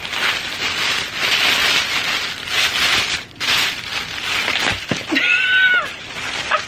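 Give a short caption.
Tissue paper rustling and crackling as it is pulled out of a box and handled.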